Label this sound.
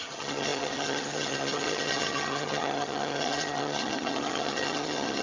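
drill press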